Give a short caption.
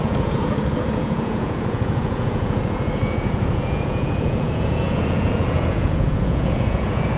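Road traffic at a junction: a steady low rumble of passing cars and motorcycles.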